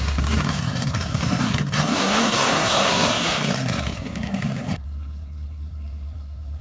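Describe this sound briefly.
A motor vehicle driving past on the street.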